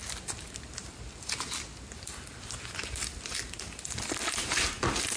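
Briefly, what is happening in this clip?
Clear slime mixed with glitter and floam beads, stretched and pulled apart by hand, giving irregular sticky crackles and small pops. The crackling comes in denser bursts several times, with quieter stretches between.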